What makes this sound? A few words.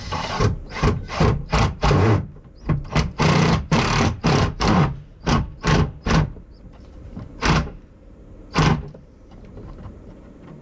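cordless drill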